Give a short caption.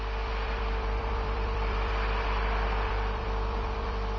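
Vibratory bowl feeder running with a steady electric hum, and a rattling hiss of small plastic medical-device parts shaking around the steel bowl and along the feed track.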